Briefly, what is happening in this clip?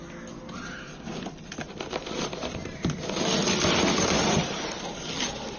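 Protective wrapping around a wheel rim rustling and crinkling as it is handled and pulled about inside a cardboard box.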